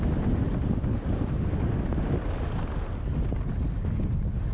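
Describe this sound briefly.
Wind buffeting a camera microphone on a fast downhill mountain-bike run, a steady loud rumble.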